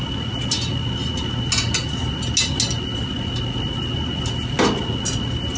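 A few light clicks and ticks of antenna wire and tools being handled while the ground radials are measured, the sharpest one about four and a half seconds in, over a steady low hum and a thin steady high whine.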